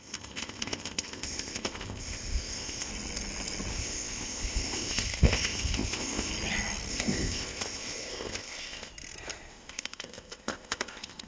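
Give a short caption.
Mountain bike riding down a dirt singletrack: tyres rolling over packed dirt and the bike's parts rattling.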